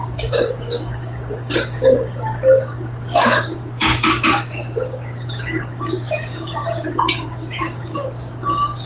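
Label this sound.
pot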